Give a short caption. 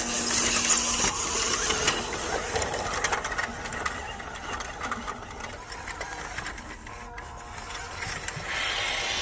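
Toy-grade RC truck's small electric motor and gearbox whining as it drives, with its tyres crunching over dirt, pine needles and dry leaves.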